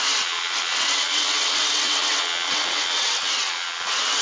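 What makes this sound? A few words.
blender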